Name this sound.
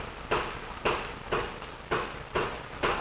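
paintball marker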